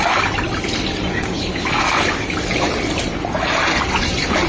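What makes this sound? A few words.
splashing water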